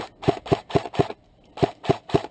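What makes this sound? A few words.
airsoft gun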